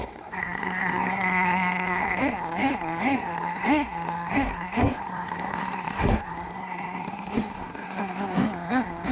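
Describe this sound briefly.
Tamiya Nitrage's FR-32FX 5.2 cc nitro engine running at a steady high idle.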